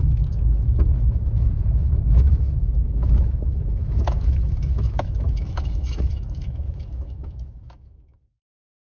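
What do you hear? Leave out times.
Pickup truck driving, heard from inside the cab.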